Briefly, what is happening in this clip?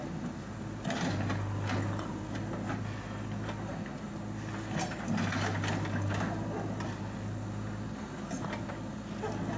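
JCB 3DX backhoe loader's diesel engine running steadily at working revs while the hydraulic arm digs.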